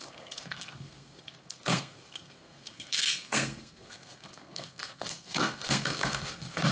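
Cardboard mailer box being opened by hand: tape tearing and the cardboard flaps scraping and knocking, a few sharp sounds spread out, then a quicker run of them near the end.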